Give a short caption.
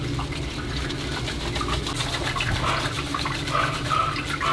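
Water and wet, soapy squishing as a dog's curly coat is lathered with shampoo and worked through by hand.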